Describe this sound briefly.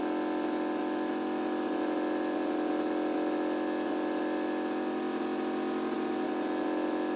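McCulloch TSIR-5190 prototype radial aircraft engine running steadily on a test stand.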